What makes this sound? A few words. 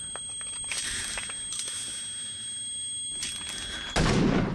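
gunshot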